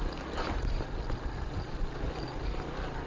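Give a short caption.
Motorcycle engine running as the bike climbs a rocky dirt track, with knocks and rattles from riding over the stones.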